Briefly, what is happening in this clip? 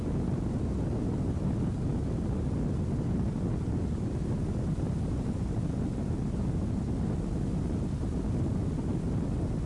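Boat running at speed: a loud, steady rush of wind buffeting the microphone mixed with the hiss of hull spray and wake, heaviest in the low end.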